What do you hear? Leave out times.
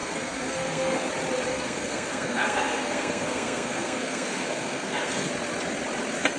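Sharp metal clicks and taps as a gear is worked off a steel shaft clamped in a vise.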